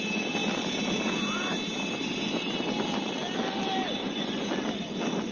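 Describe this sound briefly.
Several motorcycle engines running together at riding speed around a racing horse cart, with men shouting over them and wind on the microphone.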